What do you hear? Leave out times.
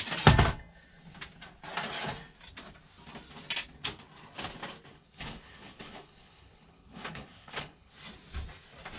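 Thin aluminium panels of a folding Coleman stovetop camp oven clicking and clanking as it is assembled and its hinged lid and rack are handled. There are scattered light knocks.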